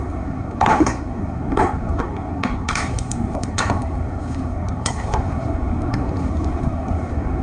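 Stainless-steel food containers being handled on a table: a lid coming off and the tin set down, with a few sharp clinks and knocks, the loudest about half a second in. Later, wooden chopsticks click against the metal container while picking up shredded carrot.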